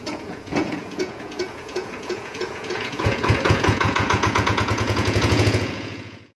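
Dongfeng 7.5 hp single-cylinder diesel engine being hand-cranked, turning over with uneven clicks, then catching about three seconds in and running with a rapid, even knock. The sound fades out shortly before the end.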